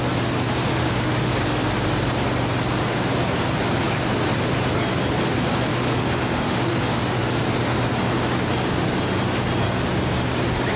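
Steady, loud rushing noise of breaking surf and wind, with a low steady hum underneath.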